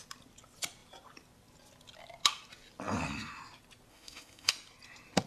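Small spoon clicking and scraping against a small jar of chili sauce as it is opened and dug into: a handful of sharp separate clicks with soft scraping between them, and a brief muffled low sound about two and a half seconds in.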